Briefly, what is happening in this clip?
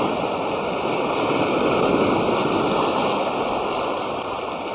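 Small waves washing on a shore.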